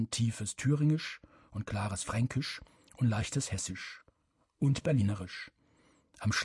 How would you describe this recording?
Produktion: Deutschlandradio Kultur/Norddeutscher Rundfunk 2009